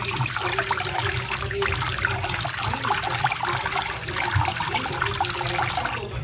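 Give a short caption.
Rice being washed by hand in a pot of water: continuous swishing and splashing as the grains are stirred and rubbed.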